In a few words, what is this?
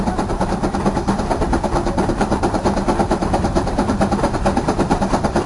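engine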